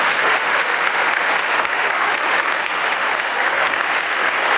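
Audience applause: many hands clapping together at a steady level.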